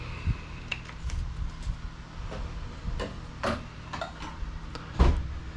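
Scattered light clicks and knocks of small objects being handled and set down on a workbench, with a louder knock about four and a half seconds in.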